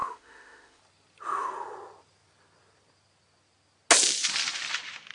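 A single shot from a 17 HMR rimfire rifle about four seconds in: a sharp crack with a ringing tail of about a second and a half. Before it, two short sounds that fall in pitch.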